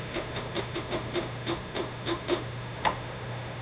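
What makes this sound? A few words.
milling machine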